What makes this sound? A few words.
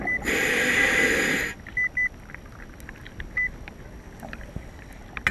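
snorkel breathing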